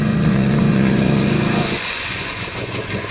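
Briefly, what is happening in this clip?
Can-Am Renegade ATV engine revving in bursts while the quad pushes through deep mud and water.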